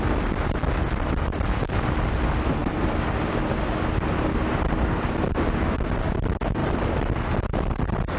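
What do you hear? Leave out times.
Motorcycle running at steady speed on the open road, its engine drone under heavy wind rush and buffeting on the microphone.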